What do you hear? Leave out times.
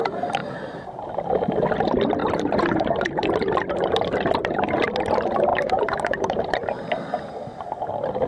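Scuba diver breathing underwater through a regulator.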